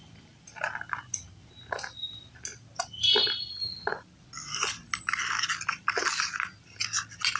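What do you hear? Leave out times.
Spoon stirring a wet paste of soaked slate pencil pieces in a steel bowl.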